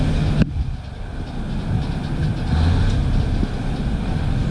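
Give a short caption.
Inside a 1971 Crown Super Coach tandem-axle school bus cruising on a highway: the engine's steady low drone mixed with road and wind noise in the cabin.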